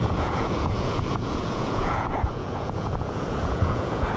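Sea surf washing over rocks, with wind buffeting the microphone in a steady low rumble.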